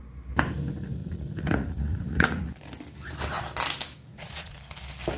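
Clear plastic shrink-wrap on a cardboard box being slit with a craft knife and peeled off: a sharp snap about half a second in, then a series of crinkling, crackly rustles.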